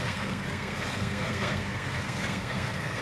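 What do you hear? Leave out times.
A tractor engine and its PTO-driven sugarcane harvester attachment running steadily while cutting and gathering standing cane.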